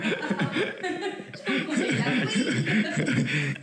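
Two men laughing together, a loud, continuous run of chuckles in quick bursts.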